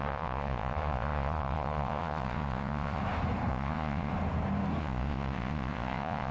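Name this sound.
engine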